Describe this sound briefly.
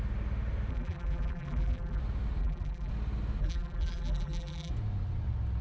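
Steady low rumble of a vehicle's engine and road noise heard from inside the cabin while driving.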